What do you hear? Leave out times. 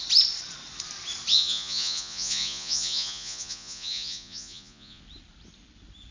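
Small songbirds calling.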